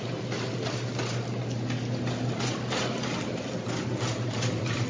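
Wire shopping cart rolling across a smooth store floor, its wheels and basket rattling in quick, uneven clicks, over a steady low hum.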